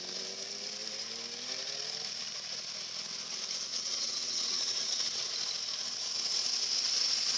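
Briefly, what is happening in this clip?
Motorcycles riding one after another through a shallow ford: tyres splashing through the water while their engines run and rise in pitch as they pull through. The sound swells and fades as each bike passes.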